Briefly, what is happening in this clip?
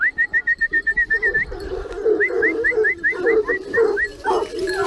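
Pack of Gascon Saintongeois hounds giving tongue together on a wild boar's trail: a continuous overlapping chorus of baying and howling.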